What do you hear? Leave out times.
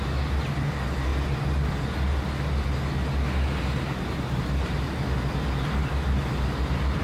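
Steady outdoor background rumble, heavy in the low end, of the kind left by traffic noise or wind.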